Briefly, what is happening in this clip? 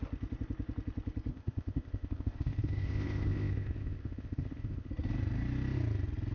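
Motocross motorcycle engine running hard under load on a climb, revving up and down with a rapid, even beat throughout.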